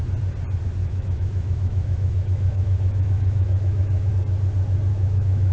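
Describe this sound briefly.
A steady low hum with a faint hiss above it, unchanging throughout.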